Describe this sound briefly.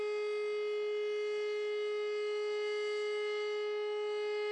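E57 electromechanical civil-defence siren sounding one loud, steady tone that holds the same pitch without rising or falling. This is the German 'Entwarnung' all-clear signal, a one-minute continuous tone.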